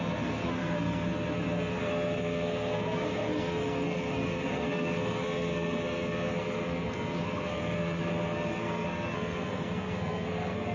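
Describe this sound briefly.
Motor rescue boat engines running with a steady hum.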